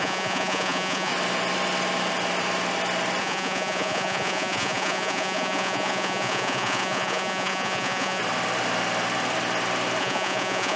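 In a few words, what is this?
car engine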